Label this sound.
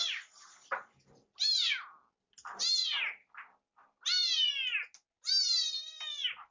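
kitten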